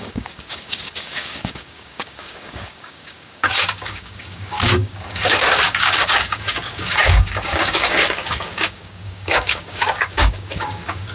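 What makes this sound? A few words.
handling noise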